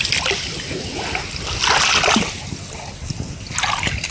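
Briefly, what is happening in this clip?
Shallow muddy water splashing and sloshing as someone wades through a flooded rice paddy and works a bamboo fish trap.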